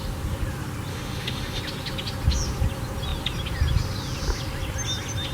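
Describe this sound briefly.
Wind noise on the microphone.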